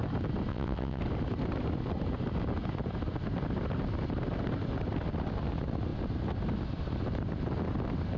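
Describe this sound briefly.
Steady heavy wind noise buffeting the microphone of a moving motorcycle, with the motorcycle's engine running underneath.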